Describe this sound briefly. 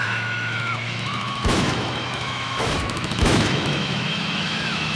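Action-film soundtrack.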